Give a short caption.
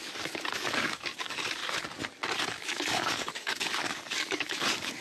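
Snowshoe footsteps crunching through fresh snow, an irregular run of crackly steps.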